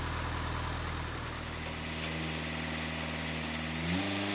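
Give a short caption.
Land Rover Series 2A's 2.25-litre four-cylinder diesel engine running at low revs as the truck creeps forward, its pitch rising and falling several times as the throttle is worked, with a couple of sharp clicks.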